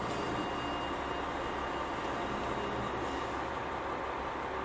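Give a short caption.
Steady noise of trains standing at a railway station, a low hum under an even hiss with no sharp events.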